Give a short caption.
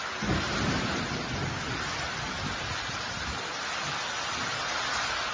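Heavy rain pouring steadily in a strong gusty wind, with the wind buffeting the phone's microphone in uneven low rumbles.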